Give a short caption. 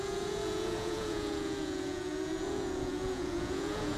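FPV quadcopter's electric motors and propellers whining as heard from its onboard camera: several close tones that waver up and down together with the throttle and dip sharply a few times. Wind buffets the microphone now and then.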